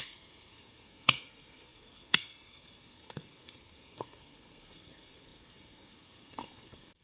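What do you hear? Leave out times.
Wood being chopped.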